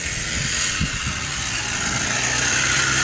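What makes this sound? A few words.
motorized bicycle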